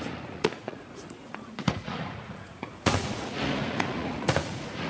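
Aerial firework shells bursting: four sharp bangs a second or so apart, the loudest about three seconds in, trailing off slowly after it.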